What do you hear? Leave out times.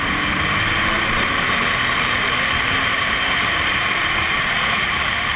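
A car driving down a drag strip, recorded from a hood-mounted camera.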